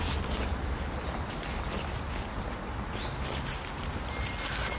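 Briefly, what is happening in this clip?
Footsteps through grass on a riverbank, as scattered soft crunches over a low, fluctuating rumble on the microphone.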